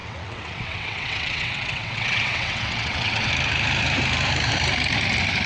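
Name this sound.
light aircraft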